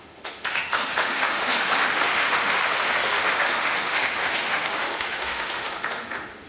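Audience applauding: a few scattered claps build into full applause about half a second in, which holds and then dies away near the end.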